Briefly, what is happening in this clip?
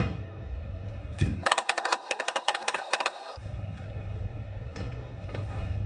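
Cleaver chopping garlic and onion on a plastic cutting board.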